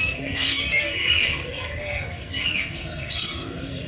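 Captive birds squawking: four or five short, harsh, high-pitched calls in quick succession.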